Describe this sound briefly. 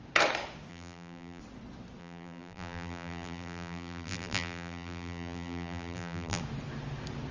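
Small sharp clicks and taps of a makeup pencil and other small cosmetic items being handled.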